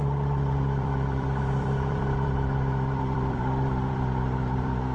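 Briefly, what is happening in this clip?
Yamaha motorcycle engine running at low town speed.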